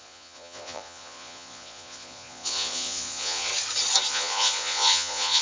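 A wooden spatula stirring sugar and water in a nonstick pan to make sugar syrup. It is quiet at first; from about two and a half seconds in, a steady hiss starts suddenly, with scraping, rubbing strokes of the spatula over it.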